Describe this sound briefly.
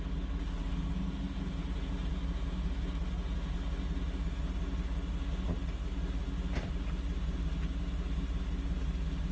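1992 Chevrolet Camaro RS running through a Flowmaster exhaust.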